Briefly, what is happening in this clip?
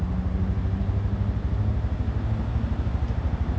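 Motor scooter running under way, heard from the pillion seat with wind noise on the microphone.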